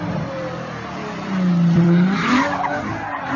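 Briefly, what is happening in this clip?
Car drifting: the engine revs up and down while the tyres squeal as the car slides sideways.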